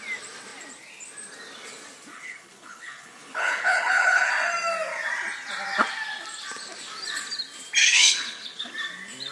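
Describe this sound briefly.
A fowl crowing.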